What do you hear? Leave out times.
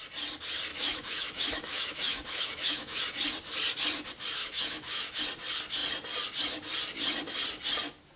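The cast-iron sole of a Harbor Freight No. 33 bench plane is being lapped back and forth on a coarse, about 200-grit, diamond plate to flatten its rough grind.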